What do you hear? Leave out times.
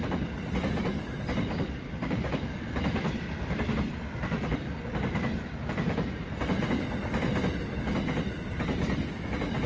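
An empty grain train passing close by.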